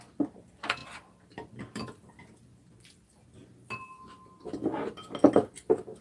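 Metal spoon and chopsticks clinking and scraping against ceramic bowls during a meal, with scattered clicks at first and a busier, louder run of clinks around five and a half seconds in. A short clear tone sounds a little past halfway.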